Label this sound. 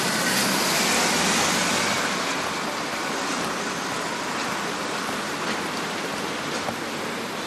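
car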